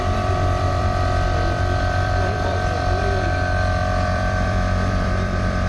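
A 30-litre, 2.5 HP oil-lubricated electric air compressor running steadily, its motor and pump making a constant drone and hum as it pumps up the tank, with a fair amount of noise typical of the oil type.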